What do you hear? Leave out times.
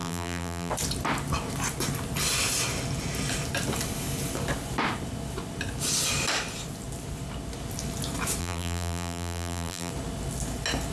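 Chopsticks clicking, tapping and scraping against ceramic bowls and plates in irregular sharp clicks, with several louder knocks later on.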